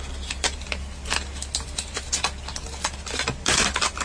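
A cardboard box of marker pens being worked open by hand: scattered small clicks and scrapes of the packaging, then a short, louder crackle near the end.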